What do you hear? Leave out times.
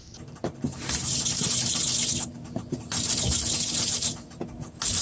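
Floured palms rolling a small ball of flour-and-water dough between them.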